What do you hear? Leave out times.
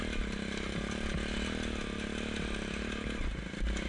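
Small off-road motorcycle engine running at varying revs, its pitch wavering up and down, with a few sharp thumps.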